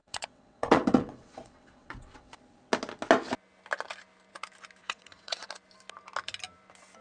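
Clicking and clattering of kitchen items being handled: two longer, louder clatters about a half and two and a half seconds in, then a run of light clicks and one sharper click near the end.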